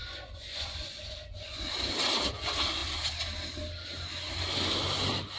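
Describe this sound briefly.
Hands scraping and rubbing over loose soil in uneven strokes, working scattered tobacco seed into the seedbed. A steady high-pitched hiss runs behind it.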